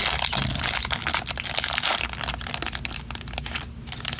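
Foil wrapper of a Bowman Mega Box trading card pack being torn open and crinkled in the hands, a dense crackling that stops about four seconds in.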